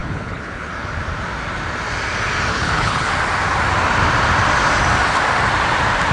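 Boeing 777F freighter on final approach, the steady rush of its GE90 turbofan engines growing louder as it nears.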